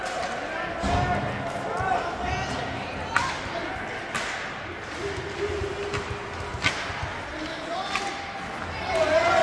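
Ice hockey game in a rink: several sharp clacks of sticks and puck, a second or more apart, over spectators' shouting voices.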